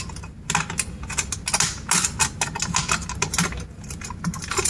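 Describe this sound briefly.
Irregular light clicks, taps and small metallic clatter of hardware and light-fixture parts being handled during installation.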